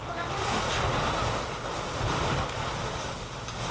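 A comforter and its cover being pushed, shaken and flapped, the fabric rustling and swishing, loudest about a second in.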